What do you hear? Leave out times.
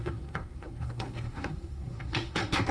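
Clicks and knocks of a Desert Tech SRS-A2 rifle's chassis side panel being seated over the receiver and the rifle being handled on a wooden workbench.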